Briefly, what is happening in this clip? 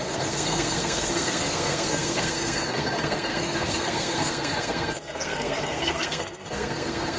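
Pillar drill running and boring a hole through the flange of a cast truck wheel hub: a steady motor hum with the grinding of the bit cutting metal.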